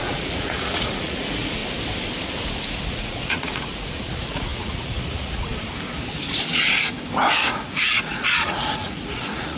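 A dog panting in a quick run of short, breathy puffs, about two a second, for a couple of seconds past the middle, over a faint steady hiss.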